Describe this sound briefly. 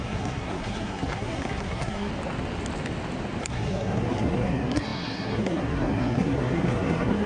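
Steady rushing noise of wind buffeting the microphone and flowing water on the Colorado River, heard from a packraft, with a few sharp clicks scattered through it.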